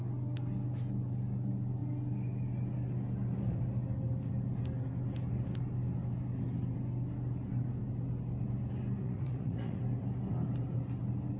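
Steady low hum with a few overtones from a glass lift cabin descending, with faint clicks now and then.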